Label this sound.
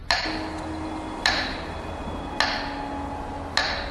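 knock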